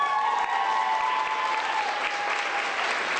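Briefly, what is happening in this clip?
Crowd applauding steadily.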